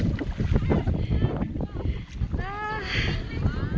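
Shallow sea water splashing and sloshing around wading legs, with a steady rumble of wind on the microphone. A high-pitched voice calls out twice in the second half.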